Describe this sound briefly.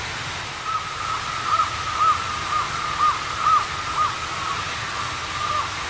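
Tropical forest ambience.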